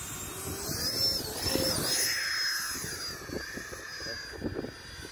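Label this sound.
RC jet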